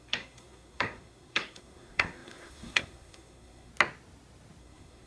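Painted-over interior door hinge giving six short, sharp squeaks as the door is swung, spaced about half a second to a second apart: the squeaky hinge that wants lubricating.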